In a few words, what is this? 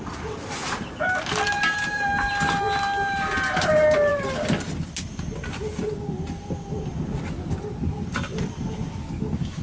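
rooster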